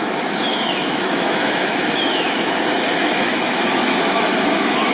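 Steady outdoor background noise, an even hiss with no clear rhythm. Three faint short chirps, each falling in pitch, come about one, two and five seconds in.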